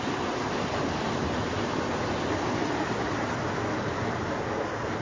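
Water rushing steadily through a laboratory open-channel flume with its circulation pump running.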